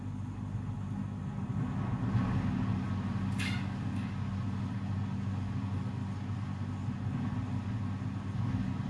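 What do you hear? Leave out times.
Steady low machine hum with a constant pitch. A few brief rustling scuffs come from the fabric cover being pulled over the foam.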